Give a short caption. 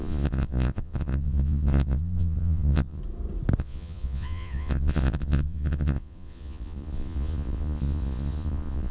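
Low, steady rumble of a car's engine and tyres heard from inside the cabin on a winding road.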